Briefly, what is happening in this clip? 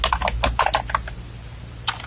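Fingers tapping and pressing the keys of a laptop keyboard in quick runs of clicks broken by short pauses.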